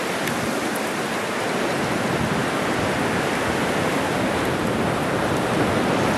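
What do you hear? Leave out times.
Strong Santa Ana offshore wind buffeting the microphone, mixed with the rush of heavy shorebreak waves crashing.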